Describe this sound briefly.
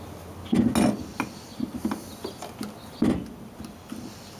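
Hands working a cast brake caliper on a workbench, pressing a new rubber dust boot onto its piston: scattered clicks and knocks of handling.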